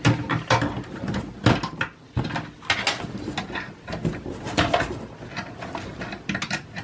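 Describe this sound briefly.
Irregular small clicks, taps and rustles of cables, plastic connectors and a flathead screwdriver being handled inside a Dell Optiplex 3060 small-form-factor case's sheet-metal chassis.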